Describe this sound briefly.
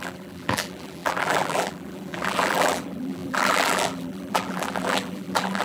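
Raw wool being carded by hand between two wooden hand cards.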